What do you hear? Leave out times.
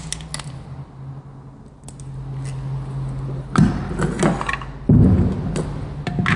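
Scattered metallic clicks and knocks as a nut is fitted and tightened with a wrench on the battery stud of a Delco Remy alternator, its insulated stud held off the housing with tape and a plastic washer. A steady low hum runs underneath.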